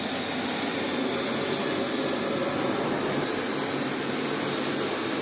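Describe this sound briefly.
AMT Pegasus model gas-turbine engine running with a steady rush and a high whine.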